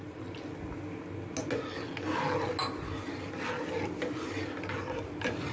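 Metal spoon stirring and scraping around a steel pot of hot agar-agar and coconut-milk mixture, with two sharp metallic clinks in the first three seconds, over a steady low hum.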